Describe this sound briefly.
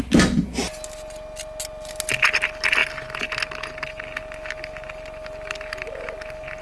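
Small parts and wiring being handled while an LCD display is fitted into a sheet-metal enclosure: light clicks, taps and rattles.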